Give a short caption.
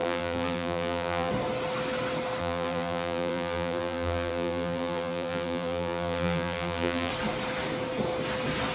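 Pet blow dryer at a self-serve dog-wash tub running steadily: constant rushing air with a steady whine.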